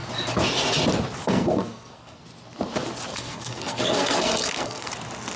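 Irregular scraping and knocking as an old wooden-framed couch is hauled up and out through a steel shelter hatch, with a sharp knock near the end.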